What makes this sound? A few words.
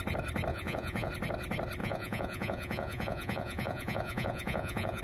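air engine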